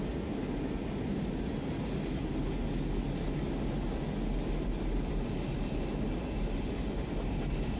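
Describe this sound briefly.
Freight cars of a mixed freight train rolling past: a steady rumble of steel wheels on rail.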